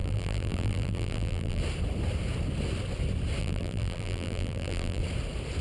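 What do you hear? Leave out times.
Wind buffeting the camera microphone over water rushing past the hull of a C&C 34/36 sailing yacht under way: a steady rumbling noise.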